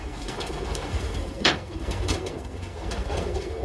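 A loft full of domestic pigeons cooing together, a steady low murmur of overlapping calls, with one short sharp noise about one and a half seconds in.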